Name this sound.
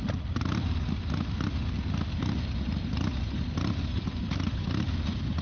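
motorcycle engine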